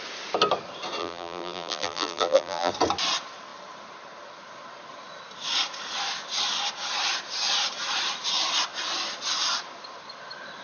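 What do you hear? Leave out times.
Woodworking with tools.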